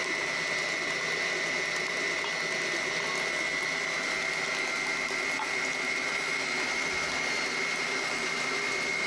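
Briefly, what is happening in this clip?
Electric stand mixer running steadily, its beater whipping an egg, sugar and oil batter in a stainless-steel bowl. The motor gives an even whine with a constant high tone.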